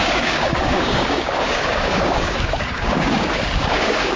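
Shallow river water splashing and sloshing around the wading fishermen and their cast net.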